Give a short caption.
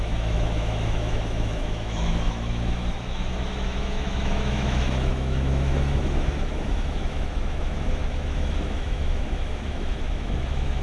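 Motorcycle engine running at road speed under wind and road noise. The engine note rises and falls a few times as the bike speeds up and eases off.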